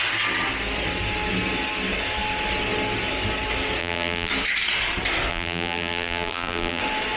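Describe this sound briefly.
Antweight combat robots fighting: the drum spinner's small brushless weapon motor whines as it spins up, again and again, over the buzz of the drive motors. Several sharp clanks come as the drum hits the wedge flipper.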